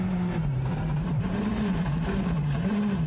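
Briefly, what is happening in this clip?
Hyundai rally car's engine heard onboard at speed on a gravel stage.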